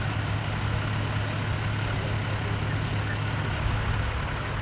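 Engine of a large emergency vehicle idling with a steady low hum.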